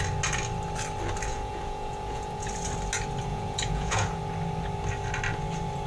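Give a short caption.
Scattered light clicks and taps at irregular intervals, about nine in all, over a faint steady hum.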